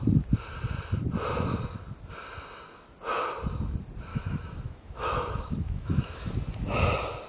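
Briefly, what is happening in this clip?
A person breathing hard close to the microphone.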